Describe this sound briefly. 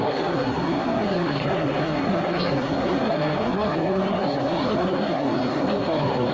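Steady low noise of an inland cargo barge under way, with short high bird chirps scattered over it.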